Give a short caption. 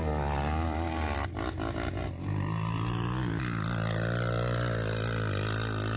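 Quad bike (ATV) engines, single-cylinder, revving and running hard, their pitch rising and falling again and again as the quads ride.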